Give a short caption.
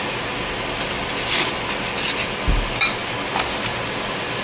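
Scattered clicks and knocks of a metal tray and kitchen utensils being handled, with light rustling of paper and crisp tempura.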